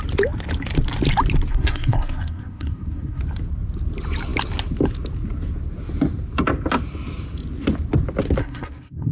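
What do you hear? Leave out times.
Sounds of a kayak on the water: a low rumble of water and wind with scattered sharp knocks and clicks.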